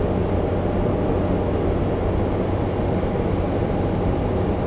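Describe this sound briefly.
Distant jet airliner engines at takeoff power.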